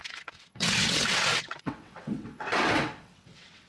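Water poured from a bucket splashing onto the bare glass bottom of an empty aquarium, in two gushes: a longer one about a second in and a shorter one near three seconds.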